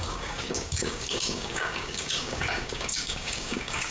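Wet eating sounds of fish in pepper soup being picked apart by hand and chewed: many short, irregular smacks and clicks.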